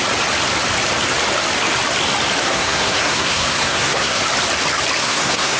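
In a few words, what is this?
stream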